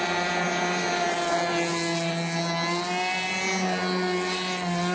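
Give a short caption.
RC airboat's small engine and air propeller running steadily at high speed as the boat crosses the water, the pitch wavering slightly a couple of times.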